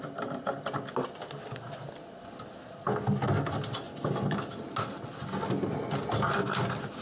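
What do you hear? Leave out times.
A screwdriver turning the cover screws of a perforated sheet-metal multimeter case, with irregular clicks, scrapes and light metal knocks as the screws are worked and the cover is handled.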